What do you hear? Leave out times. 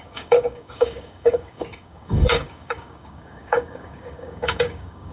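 Long ratchet wrench on the crankshaft bolt of a BMW N47 diesel engine, giving irregular metallic clicks as the handle is worked.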